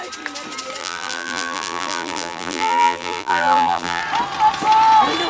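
Several voices of players, coaches and spectators shouting and calling out on an open football field, with no one close to the microphone. The calls are quieter for the first few seconds and get louder from about three seconds in.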